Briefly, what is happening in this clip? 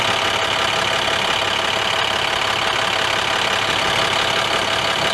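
International A350 9.3-litre inline-six turbo diesel of a dump truck idling steadily, with a steady whine held over the engine sound.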